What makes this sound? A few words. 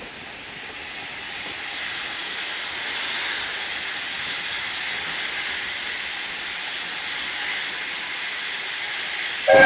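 steam whistle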